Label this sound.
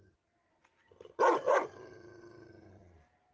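dog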